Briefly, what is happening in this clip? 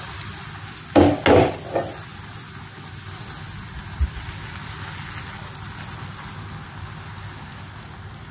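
Pancake batter sizzling in a hot oiled non-stick pan.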